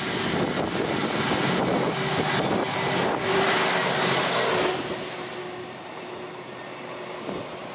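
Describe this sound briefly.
Container freight train approaching and running through a station, with wind buffeting the microphone.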